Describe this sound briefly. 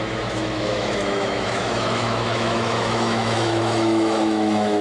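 North American Rockwell OV-10B Bronco's twin turboprop engines running at power as the aircraft flies low past, growing louder.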